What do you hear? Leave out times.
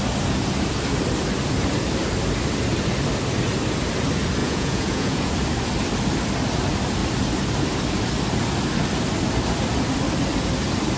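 Waterfall pouring: a loud, steady, even rush of falling water.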